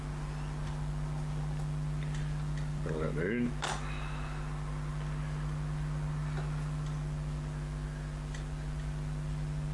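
A steady low electrical hum under the recording, with a single sharp tap about three and a half seconds in as a hand tool is set down on the plastic cutting mat.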